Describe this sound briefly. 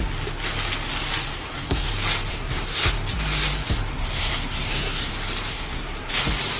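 Thin plastic wrapping rustling and crinkling in irregular bursts as it is pulled off a sculpted statue part.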